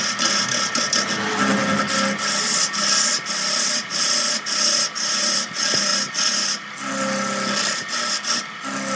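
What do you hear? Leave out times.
Turning chisel cutting into a large wooden workpiece spinning on an electric lathe: a continuous rasping scrape of the cut, breaking off briefly many times as the tool is eased off and pressed back in. A steady hum from the lathe runs beneath it.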